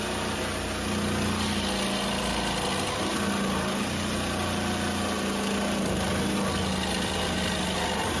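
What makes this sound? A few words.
jigsaw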